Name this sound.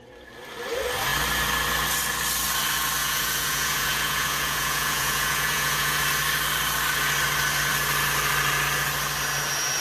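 belt grinder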